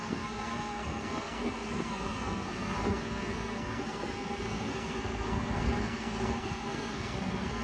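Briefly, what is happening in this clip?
Diesel engine of heavy earthmoving machinery running steadily under load.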